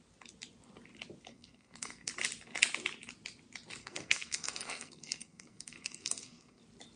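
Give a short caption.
Paper tissue being torn and crumpled by hand close to the microphone.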